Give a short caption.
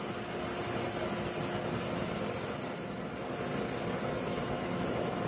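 Bandsaw running without cutting, a steady motor and blade hum.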